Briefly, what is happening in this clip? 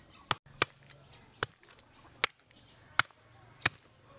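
Heavy cleaver chopping through a raw pig's leg on a round wooden chopping block.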